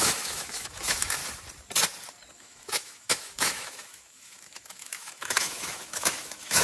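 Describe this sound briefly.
Machete cutting dry sugarcane leaves and stalks.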